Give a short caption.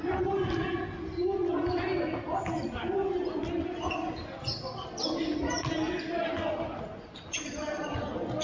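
Futsal ball being kicked and bouncing on a wooden sports-hall floor: repeated sharp thuds that echo in the large hall, with players calling out to each other throughout.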